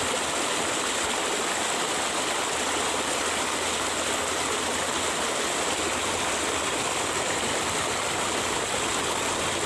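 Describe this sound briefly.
Small river running fast over rocks in a shallow riffle, giving a steady rushing of water.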